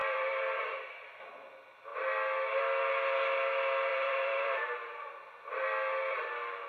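Recorded steam-whistle sound from the onboard sound system of a Lionel Legacy Nickel Plate Road 2-8-0 Consolidation O-gauge model locomotive. It blows three blasts: short, long, short.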